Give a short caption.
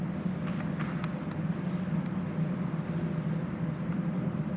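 Steady low mechanical hum over faint background noise.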